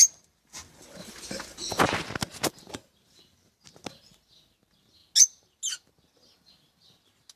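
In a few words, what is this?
lovebird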